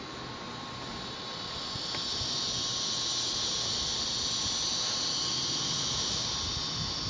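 Insects in the grass buzzing in a steady high chorus that swells about one and a half seconds in and holds. A brief low thump comes near the end.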